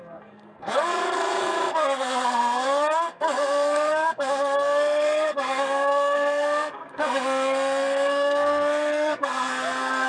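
A man's voice buzzing into an empty beer can, imitating a rally car engine: a whine rises about half a second in, then a run of long notes that each climb slowly in pitch and break off briefly, like a car accelerating through its gears.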